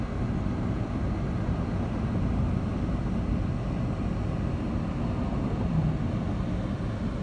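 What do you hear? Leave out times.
Steady road and engine noise inside a moving car's cabin.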